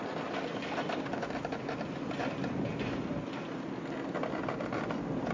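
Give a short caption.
BR Standard Class 4 2-6-0 steam locomotive 76079 moving slowly on shed, its wheels creaking and clicking over the track over a steady rumble. Wind rumbles on the microphone in places.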